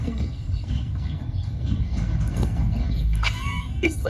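Thoroughbred horse sniffing and snuffling close up with its nose down in wood-shavings bedding, with a low rumble of breath and faint scattered rustles; a short pitched chirp-like call comes in near the end.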